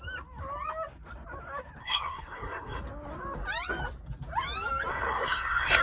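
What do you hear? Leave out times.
Newborn Jindo puppies crying.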